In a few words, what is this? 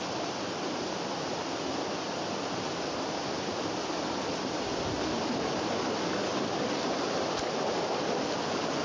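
waterfall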